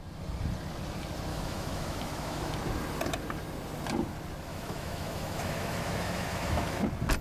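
GMC 3500 HD dump truck's engine idling steadily, with a few light clicks and one sharp knock near the end.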